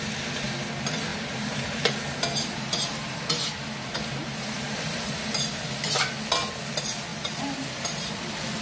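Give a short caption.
A metal spatula scraping and clinking irregularly against a steel wok as string beans and squash are stir-fried, over a steady sizzle.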